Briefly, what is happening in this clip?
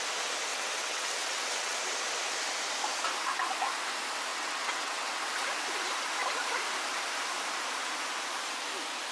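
Water poured from a steel pot, splashing steadily over a pig carcass lying on plastic sheeting.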